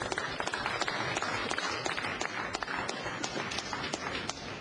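Audience applause: many quick, separate hand claps over a general patter, thinning out near the end.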